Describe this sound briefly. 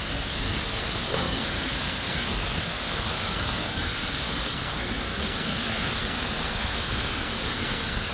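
Waterfall's steady rush of falling water crashing into its plunge pool, an even, unbroken noise.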